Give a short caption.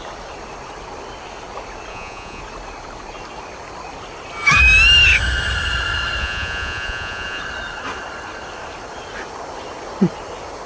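A faint steady outdoor background.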